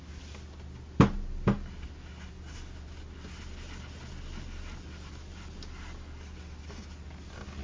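Two sharp knocks about half a second apart as the wooden radio cabinet is handled and bumps on the desk, then soft rubbing of a cloth over the waxed wood finish, over a steady low hum.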